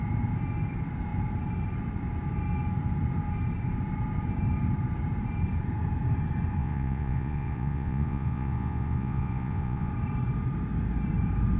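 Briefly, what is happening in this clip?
Ro-ro ferry MV Isle of Lewis lowering its bow visor shut, its machinery giving a steady droning hum with a low rumble.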